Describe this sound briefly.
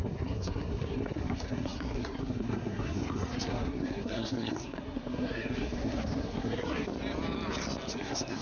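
Space Shuttle Endeavour's launch heard from miles away.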